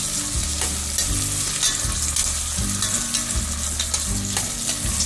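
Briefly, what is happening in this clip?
Freshly added chopped onions sizzling as they fry in hot oil in a steel pot.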